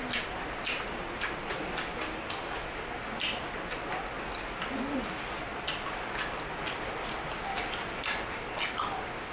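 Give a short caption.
Close-up eating sounds: chewing with frequent short wet mouth clicks and smacks.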